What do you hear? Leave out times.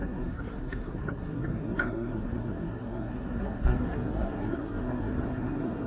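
A car driving, heard from inside the cabin: steady engine and road rumble.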